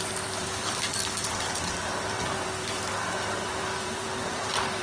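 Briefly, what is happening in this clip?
Henry tub vacuum cleaner running steadily, its motor whine and hum under a dense crackle and rattle of gritty debris being sucked up through the metal wand.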